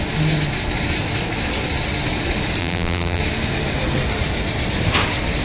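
Steady, fairly quiet hiss-like ambient noise from aboard a passenger train, with no distinct events.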